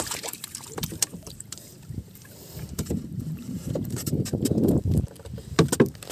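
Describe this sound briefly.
Water sloshing around a small outrigger boat's hull, with wind buffeting the microphone in slow surges.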